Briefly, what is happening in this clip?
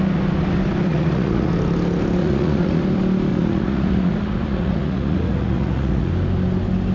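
Motorcycle engine running at road speed, heard from the rider's seat with wind rumble on the microphone.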